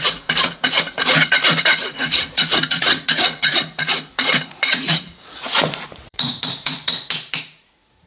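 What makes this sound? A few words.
hoof rasp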